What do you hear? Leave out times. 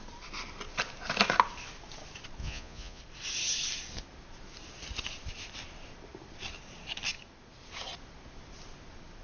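Unboxing handling sounds from an iPhone box: gloved fingers moving a charging cable, paper leaflets and a card sleeve, with intermittent rustles, crinkles and soft taps.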